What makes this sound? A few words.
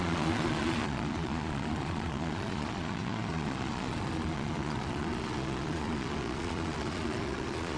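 race car engine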